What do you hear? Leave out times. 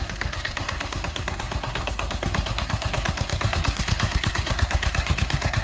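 Engine of a sanedo, a motorcycle-based mini tractor, running steadily as it pulls a groundnut seed drill, with a rapid even chugging.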